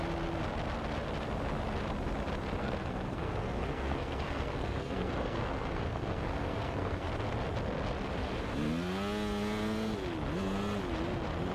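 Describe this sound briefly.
Yamaha dirt bike's four-stroke single-cylinder engine under way on a dirt trail, its pitch rising and falling with throttle and gear changes.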